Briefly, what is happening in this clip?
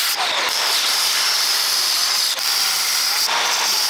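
Power saw cutting aluminum plate.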